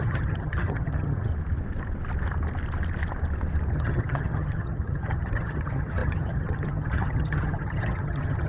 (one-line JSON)
{"title": "Lithuania, inside small dam", "date": "2021-05-15 19:45:00", "description": "Beyond white noise. Small dam recorded with two mics at once: hydrophone submerged and geophone just on earth on water line.", "latitude": "55.16", "longitude": "25.36", "altitude": "174", "timezone": "Europe/Vilnius"}